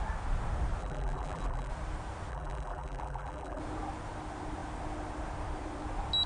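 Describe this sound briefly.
Wind buffeting the microphone with a steady low rumble.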